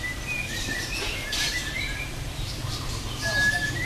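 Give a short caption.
Small birds chirping.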